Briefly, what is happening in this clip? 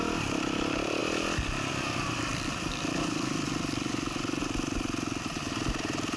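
Motocross dirt bike engine heard close up from a camera on the rider, revving up and falling back again and again as it is ridden along the track, over a steady rush of wind on the microphone.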